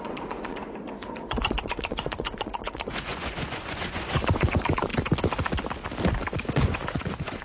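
A rapid, fast-paced run of knocks and thuds, like a volley of coconuts dropping from a palm and hitting the sand, lighter at first and heavier from about one and a half seconds in.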